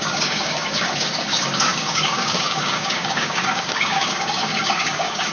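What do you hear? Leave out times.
Steady trickle and splash of running water in a home aquarium, with fine bubbling crackle and no pause.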